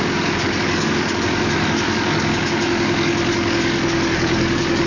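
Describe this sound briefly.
Mahindra Yuvo 575 four-cylinder diesel tractor running steadily while powering an Aambal straw baler through its PTO. The engine and baler make a continuous mechanical drone with a regular repeating beat.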